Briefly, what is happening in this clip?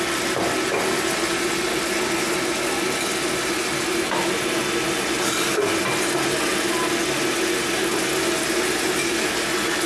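Chicken intestines, garlic and ground chili sizzling and frying in a stainless steel pan, stirred with a metal spoon that clinks and scrapes against the pan.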